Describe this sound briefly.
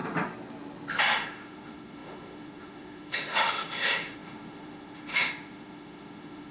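A handful of short clinks and knocks over a steady low hum.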